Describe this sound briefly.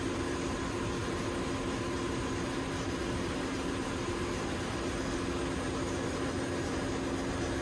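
Ship's engine-room machinery drone: a steady noise with a constant low hum, unchanging throughout.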